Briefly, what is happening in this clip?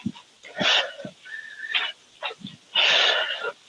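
A woman breathing hard in and out in irregular puffs during side skaters, with a few soft low thuds between breaths.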